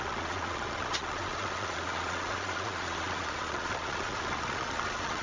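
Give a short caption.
Farm tractor's diesel engine idling steadily.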